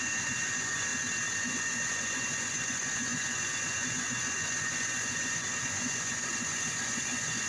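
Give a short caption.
Small lathe running steadily with a high-pitched motor whine while abrasive paper is held against the spinning metal workpiece to polish it.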